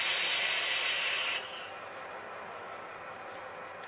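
A vape hit on a dual-18650 mechanical box mod: the sub-ohm coil fires and sizzles as air is drawn through the atomizer, a steady hiss that cuts off suddenly about one and a half seconds in.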